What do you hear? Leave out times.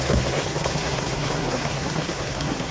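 Curry chicken simmering in a pot, a steady soft bubbling.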